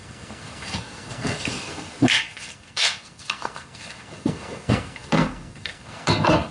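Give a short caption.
A series of clinks and knocks from tools being handled.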